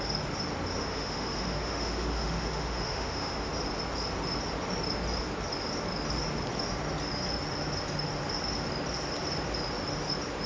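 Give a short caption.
Crickets trilling steadily in one continuous high-pitched note over an even background hiss.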